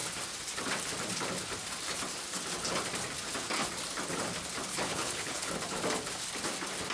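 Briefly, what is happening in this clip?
Graphite pencil scratching on paper in short, irregular strokes as lines are sketched in.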